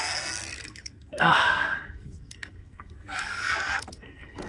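A person breathing hard: a few heavy exhalations about every one and a half to two seconds, the loudest a sigh with a falling pitch about one and a half seconds in.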